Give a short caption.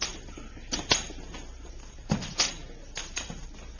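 Kali practice sticks striking one another in a partner drill.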